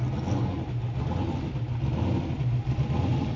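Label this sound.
car exhaust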